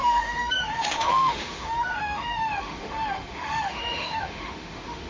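A flock of gulls calling: many short, wavering cries overlapping over the steady rush of the river, with two brief sharp clicks, about half a second in and near the end.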